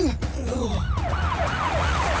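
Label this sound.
siren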